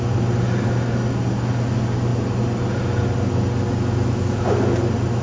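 A steady low mechanical hum, like a building's air handling, fills a large reverberant room. A few light clicks come near the end.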